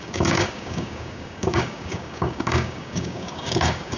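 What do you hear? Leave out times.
UK 50p coins clinking against one another and the tabletop as they are picked up and set down one by one, in many short, sharp, ringing clicks.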